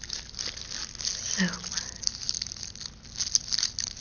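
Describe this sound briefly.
Fingers and nails scratching and rubbing a glitter-covered craft Easter egg close to the microphone: a dense, fine crackling and crinkling, like fire crackling, which she likens to a wire brush run through hair. A few brief soft mouth or voice sounds come in now and then.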